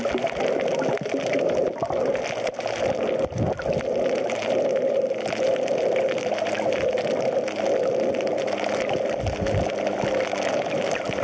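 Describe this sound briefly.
Steady muffled rush of water heard underwater, picked up through a camera's waterproof housing.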